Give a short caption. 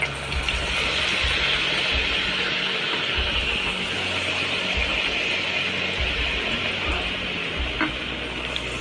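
Battered brinjal (eggplant) slices deep-frying in hot oil in a kadai: a steady hissing sizzle that swells as another slice goes into the oil, with a few light clicks.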